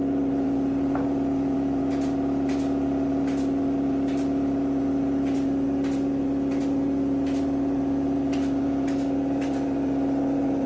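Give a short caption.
Wood jointer (surface planer) running with a steady motor hum while a long timber board is pushed over its bed, with a string of sharp clicks.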